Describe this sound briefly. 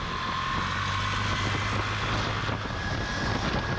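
Small motor scooter running while ridden along a road, its engine hum mixed with wind and road noise on the camera's microphone. Other scooters and traffic pass by.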